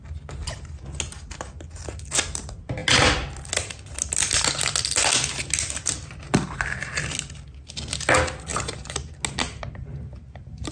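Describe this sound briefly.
Thin plastic packaging being crinkled and torn open by hand, mixed with sharp clicks of hard plastic toy parts and a plastic surprise egg being handled. The sound comes in irregular bursts with short quiet gaps.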